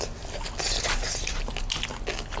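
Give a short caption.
A person biting and chewing crunchy food, a string of short sharp crunches.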